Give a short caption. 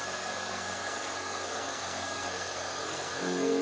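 Electric drill with a 10 mm metal twist bit boring through an oak dowel.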